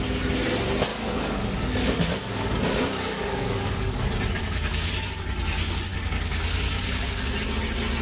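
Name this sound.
car engine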